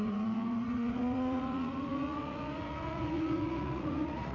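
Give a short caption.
2016 BMW S1000RR's inline-four engine at race pace, with wind rush underneath.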